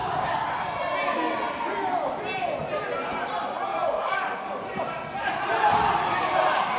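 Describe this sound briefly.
Spectators and cornermen shouting continuously in a large hall during a boxing bout.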